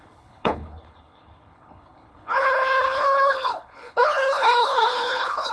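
A golf club strikes a ball with a sharp click, followed about a second later by a second knock. Then a child gives two long, loud, high-pitched yells.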